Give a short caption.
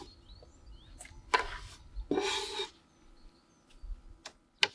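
Kitchen knife chopping on a wooden cutting board: quick, uneven cuts.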